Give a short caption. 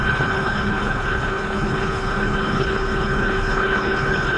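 McDonnell Douglas MD500C helicopter running steadily, heard from inside the cockpit as it flies low over grass. Its turbine engine gives a constant high whine over a fast, even beat from the rotor.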